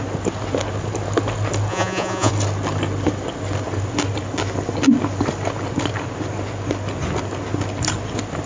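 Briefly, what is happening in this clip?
A person eating with her hands: chewing and mouth noises with scattered sharp clicks.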